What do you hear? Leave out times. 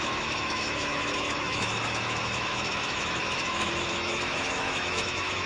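Motorcycle engine running hard, its pitch rising and falling as the revs change through gears and corners, under heavy wind rush on the onboard microphone.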